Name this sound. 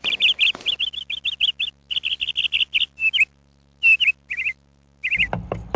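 bird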